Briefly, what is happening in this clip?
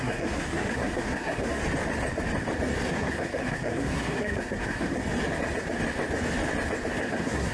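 An electric-hauled Indian Railways express of red LHB coaches approaching and running close past at speed: a dense clatter of wheels on the rails, with a constant high ringing tone.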